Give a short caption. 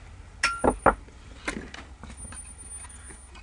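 Metal housing parts and screws of a Homelite XL-100 gas circular saw being handled and taken apart on a wooden bench: scattered knocks, clinks and scrapes as the recoil starter cover comes off.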